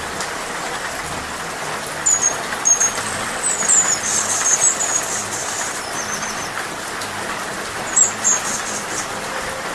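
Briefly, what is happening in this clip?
Steady rain falling.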